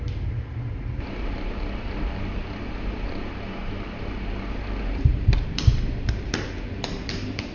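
Electric desk fan running with a steady whoosh of air for a few seconds, then a quick series of sharp taps and knocks near the end.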